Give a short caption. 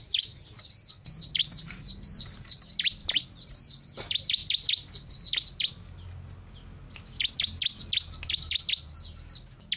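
Bar-winged prinia (ciblek) calling: rapid runs of sharp, high chirps, each a quick downward flick, in phrases broken by short pauses.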